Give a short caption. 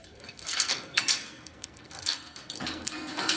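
Metal chain clinking and rattling against a steel tube gate as it is unfastened.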